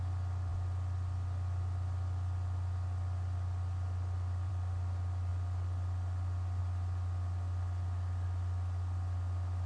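Steady low electrical hum with a faint hiss and a few thin, steady higher tones above it, unchanging throughout: the background noise of a low-quality webcam stream recording.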